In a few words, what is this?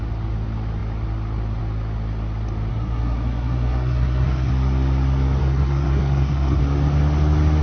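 electric fan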